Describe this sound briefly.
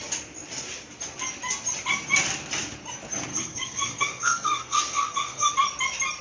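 Six-week-old Belgian Malinois puppies whining and squeaking in a rapid string of short, high cries as they crowd and jostle at a milk bowl, with scattered light clicks and knocks.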